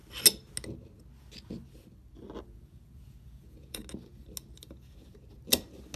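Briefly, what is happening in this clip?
Steel parts of a Smith & Wesson M&P Shield 9mm pistol being handled: an irregular run of light clicks, taps and scrapes as the barrel and recoil spring assembly are fitted into the slide.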